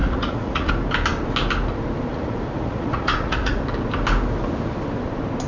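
Keystrokes on a computer keyboard in two short runs of quick clicks, the second starting about two and a half seconds in.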